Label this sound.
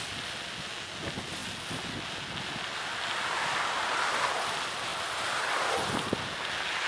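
wind noise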